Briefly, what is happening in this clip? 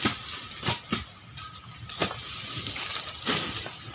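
A machete chopping through sugarcane stalks.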